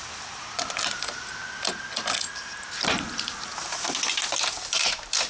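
Someone getting into a van: keys jangling, a series of clicks and knocks, and a door shutting about two and a half seconds in. Near the end the engine cranks and starts.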